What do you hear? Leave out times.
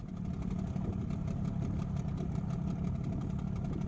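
Boat's outboard motor running steadily, with an even pulsing beat.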